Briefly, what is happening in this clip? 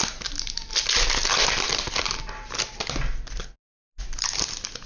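Trading cards and their plastic pack wrappers being handled by hand.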